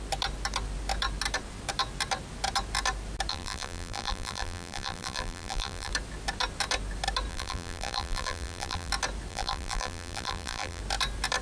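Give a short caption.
Clock ticking with faint, even ticks over a faint low hum.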